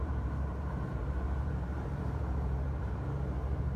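Fishing boat's engine running steadily at cruising speed, a loud low drone, with the rush of the churning wake behind the stern.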